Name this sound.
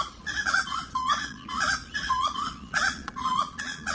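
bird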